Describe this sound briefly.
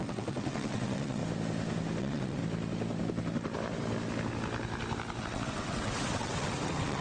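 Two-bladed Huey-type military helicopter flying low and circling, with a steady rotor drone and a turbine whine that comes and goes as it passes.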